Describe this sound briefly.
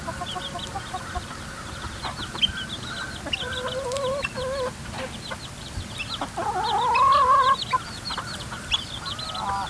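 A small flock of chickens clucking and calling softly, several drawn-out calls.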